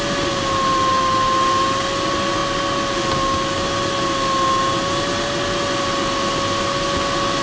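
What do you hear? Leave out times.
Steady airflow noise in the cockpit of a Glaser-Dirks DG-202 sailplane in engineless gliding flight, with a steady tone over it that wavers slightly in pitch.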